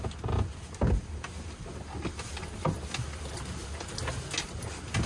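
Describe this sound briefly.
Irregular knocks and clicks inside a moored sailboat's cabin over an uneven low rumble.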